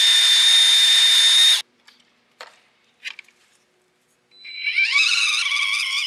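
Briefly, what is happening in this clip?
Small electric drive motor and gears of a 1/24-scale FMS FCX24 Unimog RC crawler whining, wavering in pitch as it drives over rocks.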